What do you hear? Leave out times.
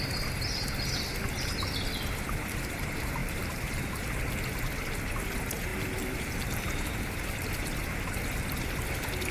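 Shallow stream running over rock ledges in small cascades, a steady rush of water. Birds chirp briefly a few times over it.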